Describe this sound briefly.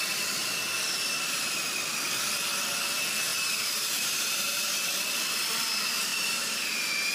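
A small remote-controlled drone's motors and propellers whine high.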